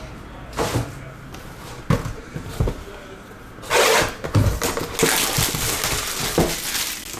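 Cardboard trading-card boxes handled on a table: scattered light taps and knocks, with a brief rustling slide about four seconds in.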